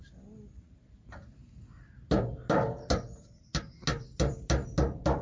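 Hammer driving nails into sheets on a shed wall: a quick run of sharp strikes, about three a second, starting about two seconds in.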